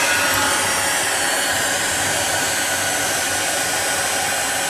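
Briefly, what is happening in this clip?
Bosch PHG 600-3 electric heat gun running.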